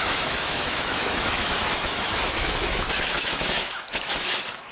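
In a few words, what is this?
machine gun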